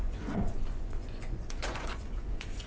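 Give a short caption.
Eating sounds at a table: scattered small crunches and clicks of people chewing and picking apart fried hot wings and catfish by hand.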